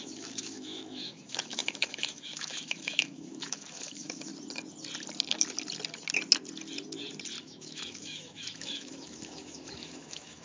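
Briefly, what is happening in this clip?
Motorcycle engine parts being scrubbed by hand in a tub of soapy water: splashing, brushing and small clinks of metal parts.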